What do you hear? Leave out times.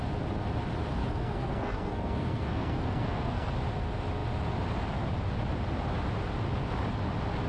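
Small motorbike engine running at riding speed.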